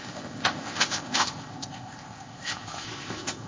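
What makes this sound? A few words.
monkey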